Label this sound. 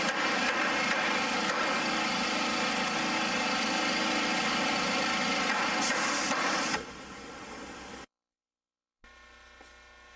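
engine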